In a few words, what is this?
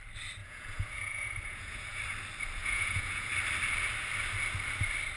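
snow sliding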